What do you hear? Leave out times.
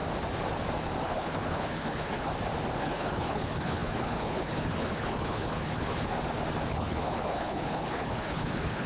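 Husky A-1C light aircraft in cruise: the piston engine and propeller drone steadily under a broad rush of air, with a thin steady high tone above.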